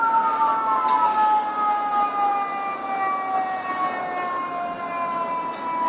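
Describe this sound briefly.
Fire engine sirens.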